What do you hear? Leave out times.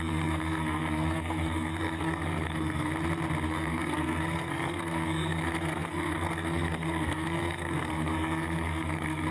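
DJI F550 hexacopter drone's six electric motors and propellers in flight, heard through the GoPro mounted on the drone. They make a loud, steady buzzing hum of several tones whose pitch wavers slightly as the motors adjust.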